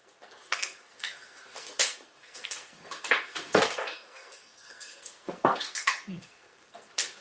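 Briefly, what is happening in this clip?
Small hammer tapping a metal nail punch into the centre disc of a lawn bowl.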